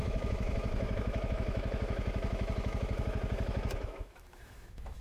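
Honda CRF300 Rally's single-cylinder four-stroke engine running at low revs as the motorcycle rolls to a stop. It is switched off about four seconds in, and the engine pulses cut out suddenly.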